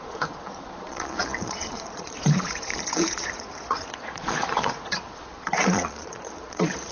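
Water pouring from a plastic watering can onto the soil of potted plants, with a few brief knocks along the way.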